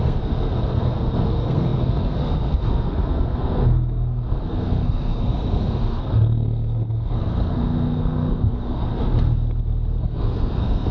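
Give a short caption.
2018 BMW F90 M5's twin-turbo V8 at full throttle on track.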